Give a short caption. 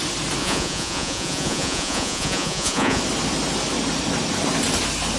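Can-filling line's conveyor running with a steady rushing noise, square tin cans knocking against one another as they are pushed along in a row.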